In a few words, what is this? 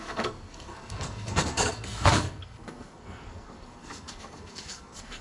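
van door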